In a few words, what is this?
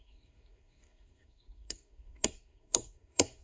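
axe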